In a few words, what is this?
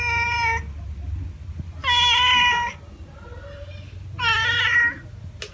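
cat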